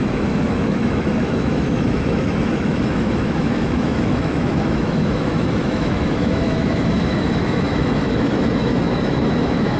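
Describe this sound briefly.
Steady low rumble of railway traffic with a faint high whine.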